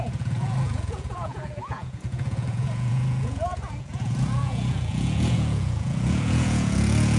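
Small motorcycle engines running close by, getting louder in the second half as the bikes pull off. Voices chatter faintly over them.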